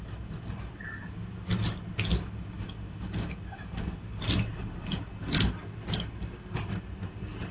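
Fingers mixing rice and dal on a plate: faint, irregular clicks and soft squishes starting about a second in, over a low steady hum.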